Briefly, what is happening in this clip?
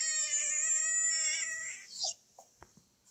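A frog's distress scream.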